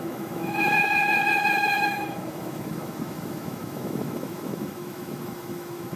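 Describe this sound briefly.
Wind and road noise of a bicycle coasting fast downhill, rushing over the phone's microphone.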